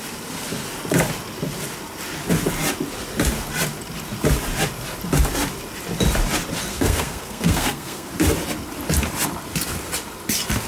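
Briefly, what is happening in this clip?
Footsteps in slippers going down wooden stairs: a run of irregular soft knocks and taps.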